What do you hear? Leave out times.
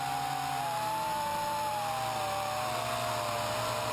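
Quadcopter's electric motors and propellers whining loudly right at the camera, a steady buzz whose pitch drifts slowly.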